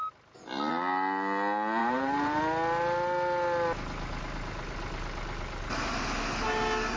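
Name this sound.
cow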